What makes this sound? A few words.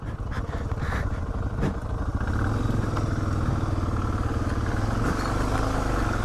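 motorcycle engine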